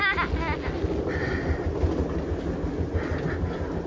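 A short wavering vocal sound right at the start, then a steady low rumble of a small wheeled suitcase rolling along hallway carpet.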